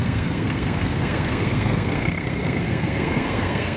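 Busy street traffic: motorcycle and auto-rickshaw engines running as they pass close by.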